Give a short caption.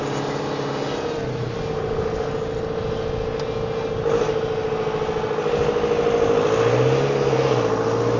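A vehicle engine running steadily under load as a farm tractor tows a mud-stuck car out of a roadside ditch with a strap.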